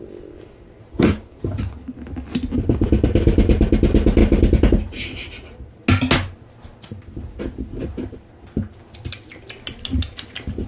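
Two metal spatulas chopping into a soft crepe on a plate, clattering against the plate. There is a sharp knock about a second in, then a fast run of chopping strokes for about three seconds and two hard knocks near the middle. Near the end comes softer squishing and clicking as a gloved hand squashes the crepe.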